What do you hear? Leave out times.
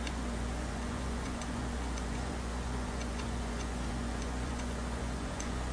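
Steady low electrical hum with a few faint scattered ticks.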